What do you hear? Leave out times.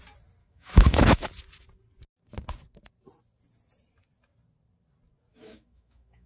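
Rustling and handling noise close to the microphone as a person moves about right next to it, with scattered clicks and knocks.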